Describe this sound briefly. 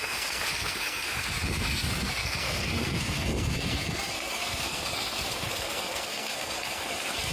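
Water gushing from a solar-powered pump's outlet pipe and splashing onto the ground, a steady rushing noise.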